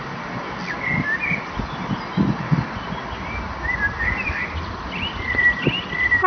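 Birds chirping over a faint low rumble, then near the end an EP07 electric locomotive's horn sounds one loud, steady note.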